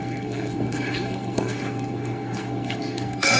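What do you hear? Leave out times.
A steel spoon stirring thick flour-and-curd bonda batter in a glass bowl.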